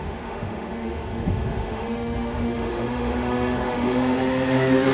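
Cobra 50cc kids' two-stroke motocross bike running as it rides toward the microphone, its engine note growing steadily louder. The engine runs after a river flooding and a clean-out, and its rider thinks the carburettor may need re-jetting for the altitude so it accelerates better.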